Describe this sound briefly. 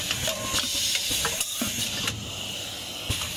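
Automatic rotary tube filling machine running, with a steady motor hum.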